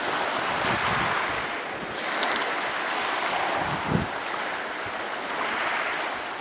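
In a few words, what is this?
waves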